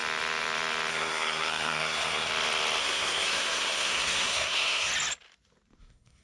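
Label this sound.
hammer drill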